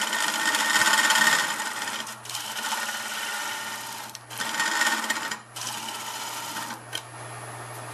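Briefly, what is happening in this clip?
Wood lathe running with a steady low hum while a carbide-tipped roughing tool (Easy Wood Tools Easy Rougher) cuts into spinning mesquite.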